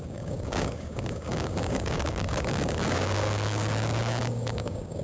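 Shelby Mustang V8 revving hard for a burnout. About two and a half seconds in, the engine is held at steady high revs with a loud tyre-spin hiss for a second and a half, then eases off as the car pulls away.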